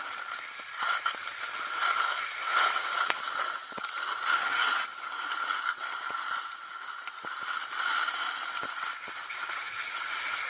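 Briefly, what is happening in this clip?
Edges scraping and hissing on packed snow during a downhill run, swelling and fading with each turn, with small clicks and knocks.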